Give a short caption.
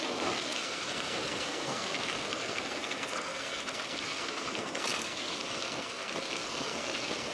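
Mountain bike rolling along a dirt road: a steady rushing noise of tyres on gravel, with a few sharp clicks and rattles.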